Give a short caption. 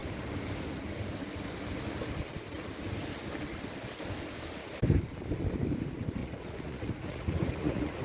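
Floodwater rushing out through the raised spillway gates of a dam, a steady noise.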